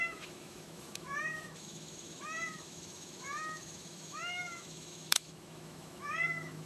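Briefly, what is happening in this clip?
Tabby cat meowing over and over at a glass door, asking to be let in.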